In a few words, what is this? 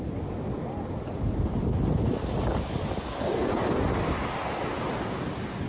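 ocean surf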